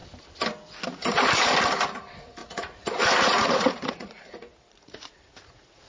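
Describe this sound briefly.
Old Niagara 3,000-watt gas generator's small engine being pull-started again and again.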